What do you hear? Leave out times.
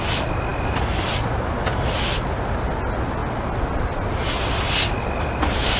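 Crickets chirping steadily in the background.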